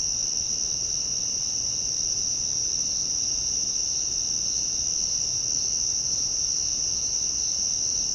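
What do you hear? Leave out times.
Steady chorus of night insects, typical of crickets.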